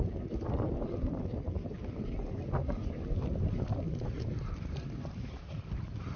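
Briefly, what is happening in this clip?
Wind rumbling on the microphone, with scattered footsteps on grass and faint voices.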